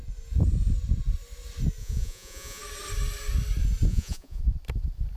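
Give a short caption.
Small FPV quadcopter's motors whining in flight.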